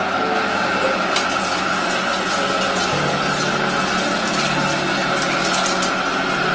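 Bathroom tap running into a sink: a steady rush of water, with a few brief sharper sounds over it in the middle.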